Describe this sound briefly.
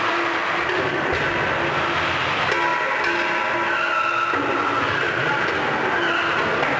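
Combat robots running in an arena.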